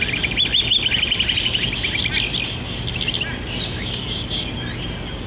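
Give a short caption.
Several birds calling and singing.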